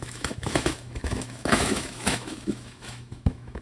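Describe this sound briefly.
Packaging being handled and opened.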